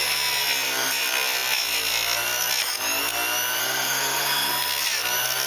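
Neiko variable-speed mini bench grinder's motor running at high speed while a block of scrap wood is pressed against its grinding wheel and ground, with a rubbing grind from the wood. The motor's pitch dips and recovers several times as the wood bears on the wheel, most clearly about two and a half and four and a half seconds in.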